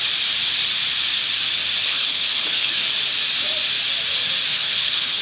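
Massed calling of a huge roosting flock of parrots and parakeets, thousands of screeches merging into one dense, steady high-pitched hiss that never lets up.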